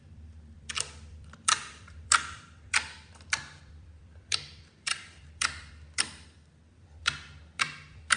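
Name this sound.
slime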